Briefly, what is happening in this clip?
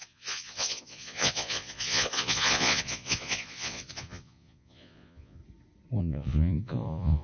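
Trading cards handled and shuffled with light clicks and rustles.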